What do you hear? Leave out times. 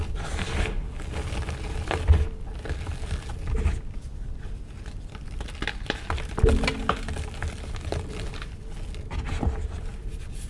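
Blocks of gym chalk crunching and crumbling between the fingers into loose chalk powder: a steady run of small dry crackles.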